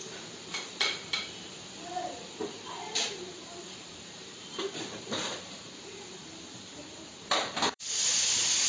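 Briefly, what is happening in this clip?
A spoon stirs in a steel pan with scattered light clinks and scrapes.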